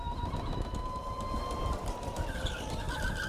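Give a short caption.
Indoor electric go-kart at speed.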